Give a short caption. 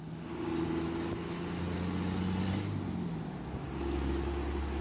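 A pickup truck driving, heard from the cab, its engine pitch climbing and dropping with gear changes.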